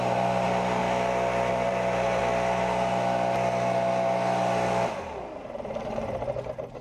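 Backpack leaf blower running steadily with a rushing blast of air. About four and a half seconds in it drops sharply to a much quieter, lower run.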